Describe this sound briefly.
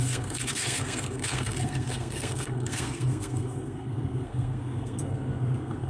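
Metal spoon scraping and crunching through crisp freezer frost, in several bursts of crackly scraping, with a steady low hum underneath.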